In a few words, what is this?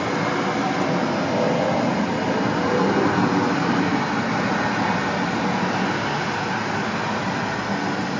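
traffic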